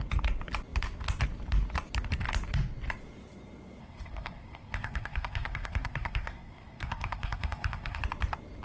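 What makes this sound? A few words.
mechanical keyboard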